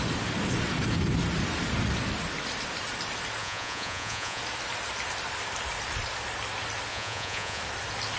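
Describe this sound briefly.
Steady rain falling.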